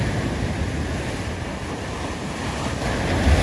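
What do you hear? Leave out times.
Ocean surf breaking and washing over a rocky shore.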